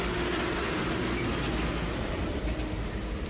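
A school bus driving past close by, its engine running with a steady low rumble and road noise.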